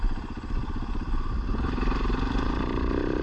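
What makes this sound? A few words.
motorcycle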